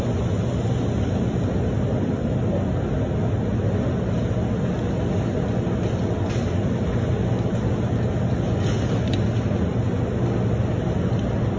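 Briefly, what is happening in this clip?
Miami Metromover rubber-tyred people-mover car running along its elevated guideway, heard from inside the car: a steady low rumble of tyres and drive.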